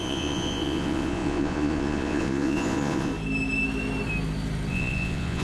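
Formula Renault 2.0 single-seater engines running steadily on the grid: a steady mechanical hum with a few thin, high whines over it. The sound changes about three and a half seconds in.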